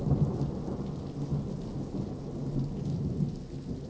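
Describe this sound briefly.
Thunderstorm with heavy rain.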